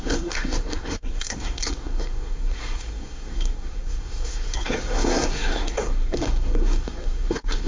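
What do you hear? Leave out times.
Close-up biting and chewing of crunchy lotus root slices: a string of crisp crunches with wet chewing between them.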